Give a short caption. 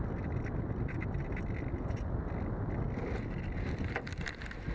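Wind rushing over the onboard camera microphone of a small RC pusher plane in flight, with its motor and propeller running.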